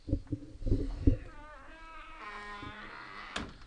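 Heavy thumps on wooden boards, then a drawn-out wavering creak and a sharp click near the end: a wooden cabin door being opened and shut.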